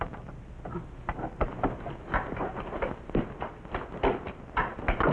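Footsteps of a man in boots walking across a wooden floor, a string of irregular knocks, with a louder scuffing sound near the end.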